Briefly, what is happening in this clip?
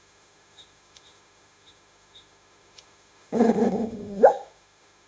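A sleeping dog making pig-like 'oink' grunts.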